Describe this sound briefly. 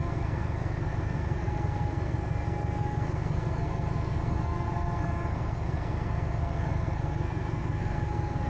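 Hastings DEMU's English Electric diesel engine running steadily under power, heard from the cab.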